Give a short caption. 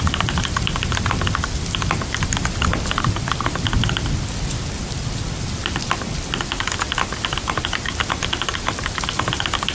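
Computer keyboard typing in quick runs of keystrokes.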